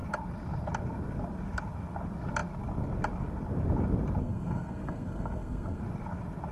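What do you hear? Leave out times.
Wind and rolling rumble on a bicycle-mounted action camera while riding.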